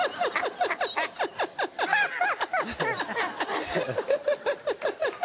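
An elderly man laughing hard: a long run of quick, high-pitched laughing pulses, each dropping in pitch, which dies away near the end.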